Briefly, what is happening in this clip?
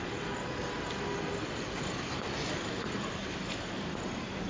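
Steady open-air background noise.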